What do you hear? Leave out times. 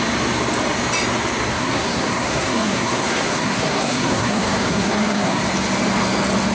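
Handheld gas kitchen torch flame burning steadily as it sears the tops of salmon nigiri, a continuous hiss with a low hum, swelling slightly a couple of times.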